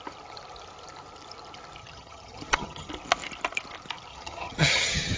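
Shallow stream water with faint trickling and small drips and splashes as a hand moves through it. A louder burst of splashing comes near the end.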